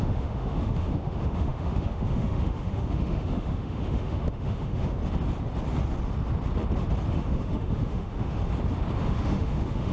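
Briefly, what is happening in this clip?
Steady wind buffeting the microphone of a camera mounted on the hood of a moving Ford Mustang GT, a dense low rumble at road speed with no distinct engine note.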